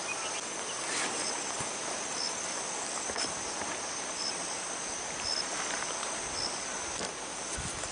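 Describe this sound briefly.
Insects droning steadily at a high pitch, with scattered sharp clicks and small knocks of tent gear being handled: tent poles, plastic pole clips and a metal stake.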